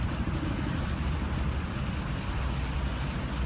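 Steady low rumble and hiss of road traffic, with faint thin high tones coming and going above it.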